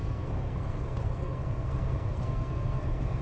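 Steady low engine and road drone inside a loaded semi-truck's cab at highway cruising speed.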